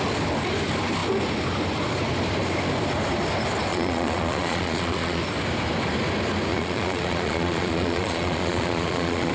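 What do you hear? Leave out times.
Union Pacific GE diesel locomotive's air horn sounding a short blast.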